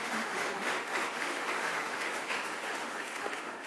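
Audience applauding steadily, a dense patter of many hands clapping that begins to die away near the end.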